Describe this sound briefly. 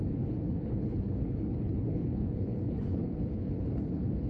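Steady cabin noise inside an Airbus A320 on approach to land: a loud, even drone of the engines and rushing air, with a faint steady tone running through it.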